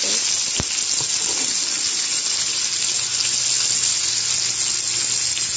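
Porterhouse steak sizzling steadily as it sears in melted butter in a frying pan, with a light click about half a second in.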